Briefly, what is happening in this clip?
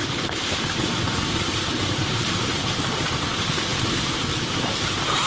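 Cordless drill driving screws through a metal pipe strap into the wooden frame holding a PVC pipe.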